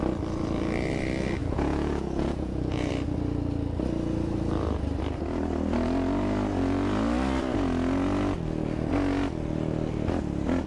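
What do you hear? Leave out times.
Yamaha Raptor 700R quad's single-cylinder four-stroke engine running as it is ridden along a rough dirt trail, its pitch rising and falling with the throttle, with scattered knocks and rattles over bumps.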